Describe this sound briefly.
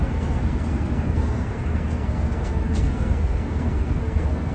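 Steady low rumble of engine and road noise heard inside the cab of a large bus-style vehicle cruising at highway speed on a wet road.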